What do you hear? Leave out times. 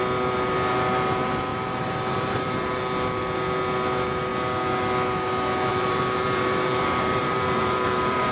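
Electric motor and propeller of a Bix3 foam RC plane running at steady throttle in flight: an even, unchanging whine of several tones together. Wind rushes over the onboard microphone.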